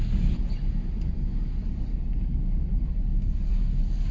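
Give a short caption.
Car driving through shallow floodwater, heard from inside the cabin: a steady low rumble of engine and tyres with a hiss of water under the wheels.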